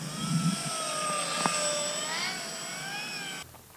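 Whine of an electric RC plane's brushless motor and four-blade propeller in flight, its pitch drifting slowly up and down with throttle and distance. It stops abruptly about three and a half seconds in.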